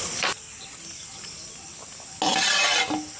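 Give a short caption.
Potato strips sizzling in hot oil in an iron karahi, with insects chirring steadily behind.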